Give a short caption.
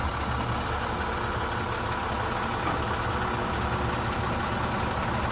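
International DT466E 7.6-litre six-cylinder diesel of a dump truck idling steadily.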